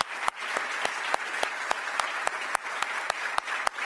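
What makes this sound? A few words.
applause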